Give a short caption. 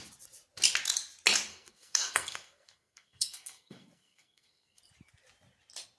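Footsteps on concrete stairs and a floor strewn with rubble, grit and cardboard, crunching and scraping at walking pace.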